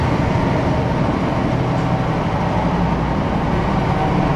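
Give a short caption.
City bus engine and drivetrain heard from inside the passenger cabin while the bus is under way.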